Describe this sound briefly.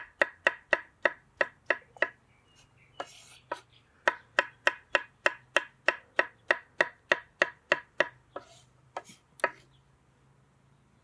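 Kitchen knife on cucumber: first light, scattered scraping strokes as the cucumber is peeled in the hand.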